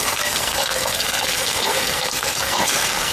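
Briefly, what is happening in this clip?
Steady trickling of running water, with irregular sharp clicks and crunches of hedgehogs chewing dry kibble.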